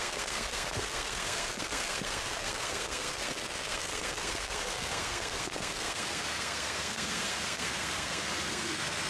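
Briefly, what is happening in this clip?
Steady rain falling on forest leaves.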